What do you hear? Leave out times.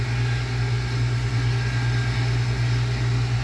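Van Norman No. 304 brake drum lathe running, a steady, even low mechanical hum that does not change.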